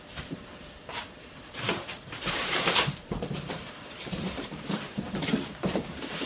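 Foam packing wedges being pulled out from between glass panels in a wooden crate: faint rustling and scraping, with a longer scrape about two seconds in.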